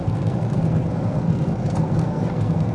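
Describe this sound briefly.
Steady low cabin noise of a Boeing 777-200ER airliner in cruise: engine and airflow noise heard inside the passenger cabin, unchanging throughout.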